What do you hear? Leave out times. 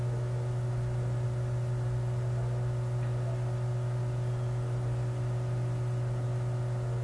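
A steady low electrical hum that runs unchanged throughout, with a few fainter steady tones above it.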